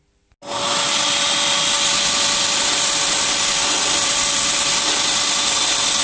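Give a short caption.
Belt grinder running with a crucible-steel knife blade pressed against the abrasive belt, a steady loud grinding hiss over a constant motor tone as the bevels are ground.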